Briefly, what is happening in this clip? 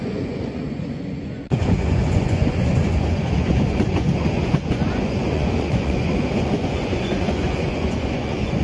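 Metre-gauge HSB passenger carriages rolling on the rails, a steady running noise with wheels clattering over the track.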